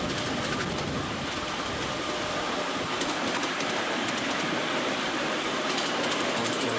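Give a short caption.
Ride-on miniature railway train, hauled by a miniature BR Class 31 diesel-outline locomotive, running along its track. The wheels rumble and clatter steadily on the rails, heard close up from a passenger car.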